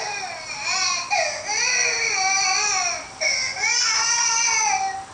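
A baby crying in several long, wavering wails with short breaks between them, the last dying away shortly before the end.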